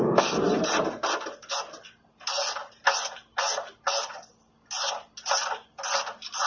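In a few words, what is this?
ratchet wrench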